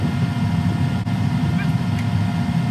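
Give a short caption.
Nails being driven into a wooden 2x8 header on a 4x4 post.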